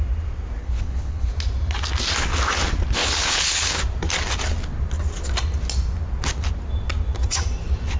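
Handling noise of aluminium foil takeaway trays: scattered clicks and crinkles, loudest in a rustling burst about two and a half to three and a half seconds in, over a steady low rumble.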